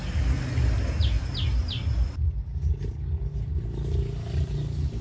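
Steady low rumble, with three quick bird chirps about a second in.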